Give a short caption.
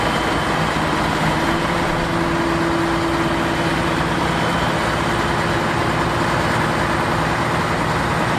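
Heavy diesel engine of earthmoving machinery running, its engine speed changing a few times.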